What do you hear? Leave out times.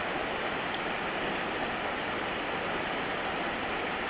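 Steady outdoor ambient hiss, with faint short high chirps repeating in the background.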